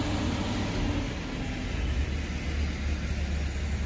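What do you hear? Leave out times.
Heavy diesel engine of earthmoving machinery running hard, with a rumble and mechanical noise.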